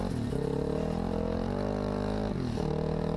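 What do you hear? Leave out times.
Dirt bike engine heard from the rider's helmet, pulling along a dirt trail, its note rising and falling with the throttle and dropping at several gear changes.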